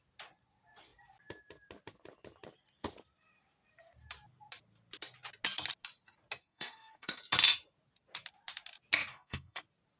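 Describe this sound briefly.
Hard plastic model-kit parts clicking and clattering in the hands as they are pressed and fitted together, in irregular sharp clicks with a few louder bursts of clatter.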